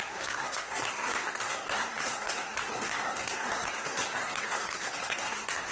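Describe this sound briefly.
Audience applauding, with many individual claps standing out sharply throughout.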